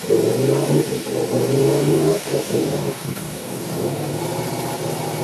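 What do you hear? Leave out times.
Engine of a Suzuki Samurai-based rock crawler buggy revving hard in repeated bursts while driving through a deep mud pit.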